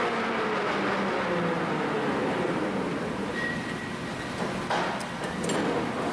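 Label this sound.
lathe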